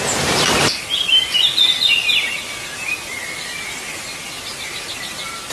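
Birds chirping over a steady outdoor hiss, with a cluster of quick, high chirps in the first half that thins out toward the end.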